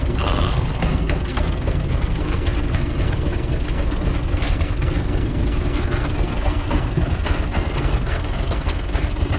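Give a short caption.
UTB U445 tractor's diesel engine running steadily as the tractor is driven, a low drone heard from inside its open cab.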